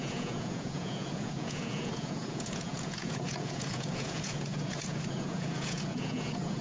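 Dry leaves, twigs and loose stones crackling and rustling under a baby monkey's hands and feet as it scrambles over rocks. The crackles come in a quick run from about two and a half seconds in until about six seconds, with the sharpest one near five seconds.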